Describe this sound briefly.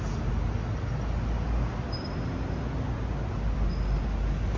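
Road traffic on a city street.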